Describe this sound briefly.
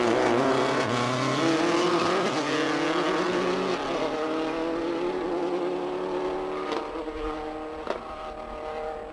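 Rally cars at full throttle: engines climbing in pitch with sharp gear changes.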